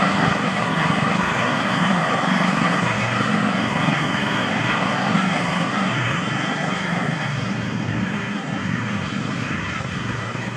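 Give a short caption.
Simplicity front-deck riding mower running steadily while it mows, engine and blades together.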